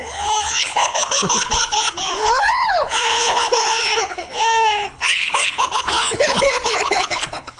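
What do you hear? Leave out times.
Baby laughing hard and high-pitched, in repeated bouts of rapid laughs with short pauses for breath between them.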